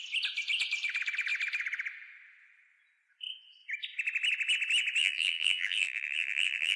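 A songbird singing two long, rapid, high trills. The first fades out after about two seconds; the second starts about three and a half seconds in and cuts off suddenly.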